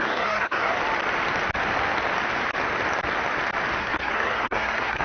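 Large auditorium audience applauding steadily, a dense even clapping.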